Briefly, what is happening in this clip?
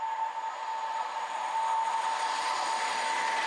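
Class 390 Pendolino electric express train approaching at speed and passing straight through the station.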